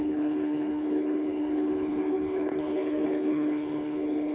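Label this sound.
outboard motor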